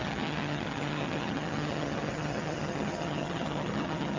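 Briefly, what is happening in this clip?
Yanmar YH85 rice combine harvester running steadily, its engine and reel and cutter bar working as it cuts lodged rice on tracks sunk in the mud.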